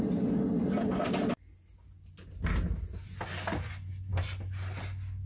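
A steady noisy hum that cuts off abruptly about one and a half seconds in. Then a felt-tip marker scratches across a wooden board, with a few sharp wooden knocks as the board is handled on the table and a low hum underneath.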